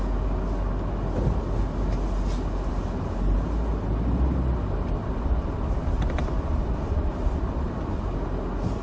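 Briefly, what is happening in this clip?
In-cabin driving noise of a Toyota TownAce van on Dunlop Winter Maxx SV01 studless tyres rolling slowly over a dirt track: a steady low rumble of engine and tyres, with a few brief knocks now and then.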